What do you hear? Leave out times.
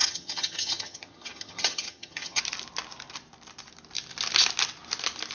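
Pokémon booster pack wrapper crinkling and tearing as it is opened by hand, in a series of irregular bursts.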